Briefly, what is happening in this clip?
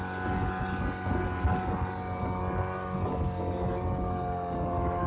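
Mercury 15 hp two-stroke short-shaft outboard motor running steadily at speed.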